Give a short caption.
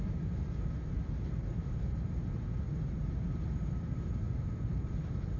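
Steady low engine rumble of a vessel under way, with a faint steady whine above it.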